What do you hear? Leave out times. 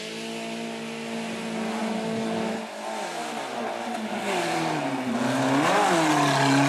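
Suzuki Swift autocross car's engine revving hard, its pitch rising and falling over and over with gear changes and lifts off the throttle.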